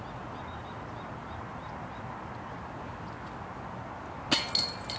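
A disc golf disc hitting the chains of a metal basket about four seconds in: a sharp metallic clash with the chains ringing for about half a second.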